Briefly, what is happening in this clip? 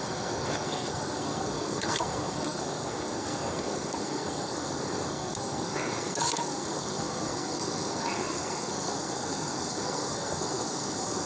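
Scattered sharp metallic clicks and clinks of a heavy steel snap ring and snap ring pliers being worked onto a hydraulic cylinder pin, seating the ring in its groove.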